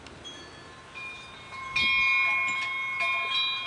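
Wind chimes ringing: several clear metal tones, struck loudly about two seconds in and again a second or so later, each left ringing on.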